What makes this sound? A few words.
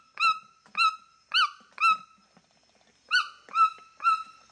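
toucan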